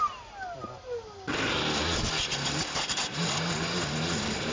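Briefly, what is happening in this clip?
Cordless leaf blower running at a steady high whine.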